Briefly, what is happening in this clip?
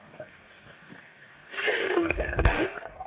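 Underwater pool sound picked up by a submerged camera: a steady watery hiss, broken several times by loud rushes of air bubbles released by a diver practising bubble rings.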